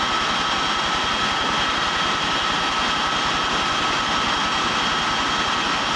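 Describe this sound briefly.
Helicopter engine and rotor noise, a steady hiss with a few constant high whining tones that neither rise nor fall.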